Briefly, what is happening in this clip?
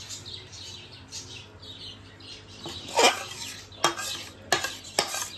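Small birds chirping over and over in the background.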